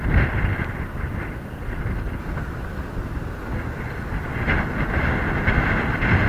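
Wind buffeting the microphone on a boat in choppy sea, with a steady hum that grows louder about five seconds in.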